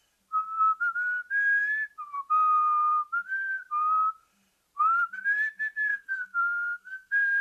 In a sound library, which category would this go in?
Sound effects > Human sounds and actions